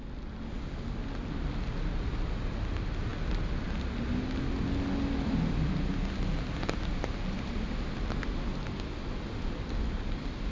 Ln., Sec., Xinyi Rd., Da’an Dist., Taipei City - Walking in the rain
Walking in the rain, Raindrop sound, Thunder